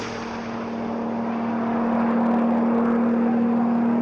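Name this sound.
race car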